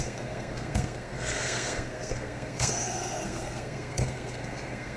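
Computer keyboard keys being pressed one at a time: four separate sharp clicks a second or more apart.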